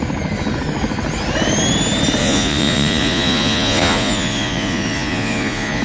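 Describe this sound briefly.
Axial SCX6 electric RC crawler with a toddler aboard, driving on asphalt.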